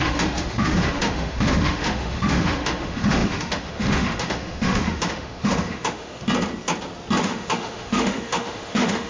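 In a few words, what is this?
pile driver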